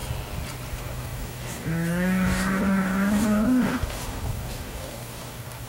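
Fleckvieh Simmental calf bawling: one drawn-out moo of about two seconds, starting about one and a half seconds in and rising a little in pitch before breaking off. A second moo begins right at the end.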